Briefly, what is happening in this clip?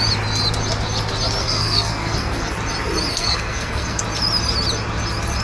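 Fancy pigeons cooing and flapping their wings in a courtship tussle, over a steady run of quick high chirps from small birds.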